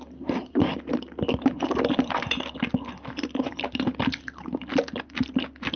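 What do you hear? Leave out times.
Close-miked chewing of chewy rice cakes in a thick, creamy rose sauce: rapid wet, sticky mouth clicks and smacks.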